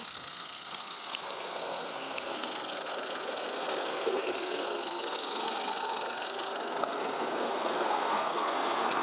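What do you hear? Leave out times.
Live-steam 16mm-scale garden railway locomotive running with its train, its exhaust beating in rapid, even chuffs.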